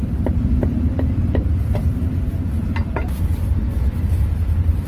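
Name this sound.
cleaver chopping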